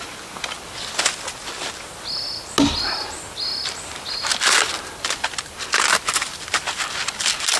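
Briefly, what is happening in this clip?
Axe splitting a section of log lengthwise.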